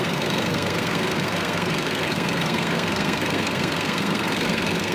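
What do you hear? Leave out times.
A 2008 Ford Focus's 2.0-litre four-cylinder engine idling steadily, heard up close from above the open engine bay.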